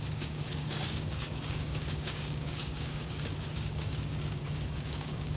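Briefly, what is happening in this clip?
Dog digging and scraping at dry dirt and leaf litter while burying a toy, a run of irregular scratchy rustles, over a steady low hum.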